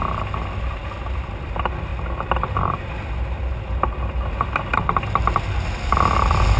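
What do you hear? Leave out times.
Airflow buffeting a hang glider's keel-mounted camera in flight: a steady low wind rumble over the microphone, with the sail and rigging fluttering and rattling in short clicks.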